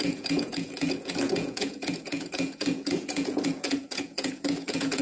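Metal wire whisk beating egg yolks and mustard in a glass bowl, its wires clicking rapidly against the glass, several times a second, as oil is worked in to emulsify mayonnaise.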